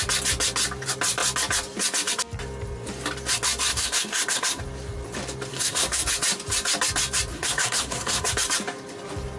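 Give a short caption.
A wet, detergent-soaked shirt being scrubbed by hand on a tile floor.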